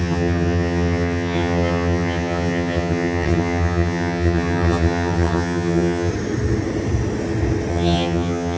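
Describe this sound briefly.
Foam party foam cannon running, a steady droning hum with people's voices in the background.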